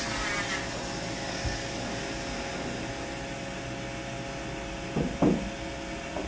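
Flexible-shaft power carver's bur grinding wood, stopping about half a second in, leaving the dust-collection vacuum running steadily through its hose. Two or three short knocks about four and a half seconds in.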